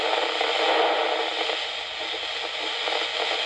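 Steady FM radio hiss from a Yaesu FT-817 receiver on 55 MHz, picking up a weak, noisy signal from a distant walkie-talkie near the edge of its range.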